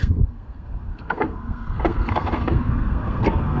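Road traffic noise, a steady rumble that swells as vehicles pass, with a few light clicks and knocks from handling the wooden birdhouse.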